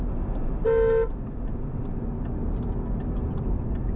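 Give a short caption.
Steady engine and tyre rumble from inside a moving car's cabin.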